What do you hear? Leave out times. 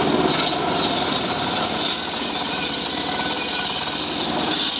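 A homemade table circular saw rips trembesi (rain tree) planks lengthwise. It runs steadily throughout and grows louder each time a board is pushed into the blade, in several passes.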